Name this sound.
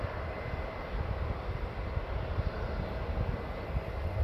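jet engine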